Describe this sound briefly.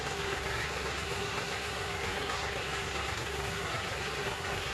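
John Deere 5210 GearPro tractor's three-cylinder diesel engine running steadily on the road while towing a loaded trolley.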